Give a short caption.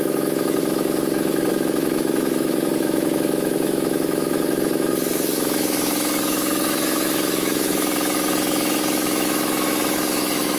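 Engine-driven circular sawmill running steadily.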